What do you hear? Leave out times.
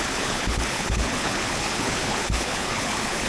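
Steady rush of stream water.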